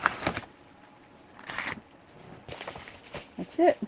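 Paper and packaging rustling and crinkling in short bursts as a padded paper mailer is handled and its contents are pulled out, with a cluster of crinkles at the start and single rustles just before two seconds and around three seconds.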